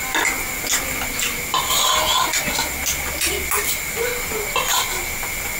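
Spoon clinking and scraping against a ceramic bowl while scooping rice: a dozen or so light, irregular clicks, with a short cluster about two seconds in.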